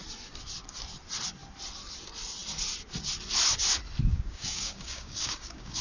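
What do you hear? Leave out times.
Irregular scraping and rustling of a phone being handled and swung about, hand or clothing rubbing over its microphone.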